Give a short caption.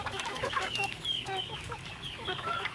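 A flock of young chickens clucking and peeping while feeding at a trough, with many short calls overlapping.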